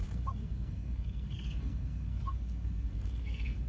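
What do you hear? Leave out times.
Many short, high chirps and a few buzzy, pulsing calls, repeated throughout over a steady low rumble: greater roadrunner nestlings begging at the nest while being fed.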